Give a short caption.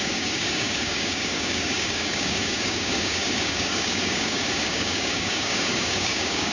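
Whitewater rapid rushing steadily, a dense constant noise of churning river water.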